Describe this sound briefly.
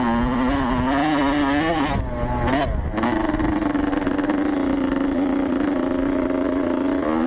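Yamaha YZ85 two-stroke dirt bike engine being ridden. Its pitch rises and falls with the throttle.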